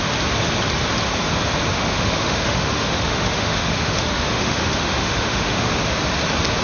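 Steady rush of fast river current flowing over rocks.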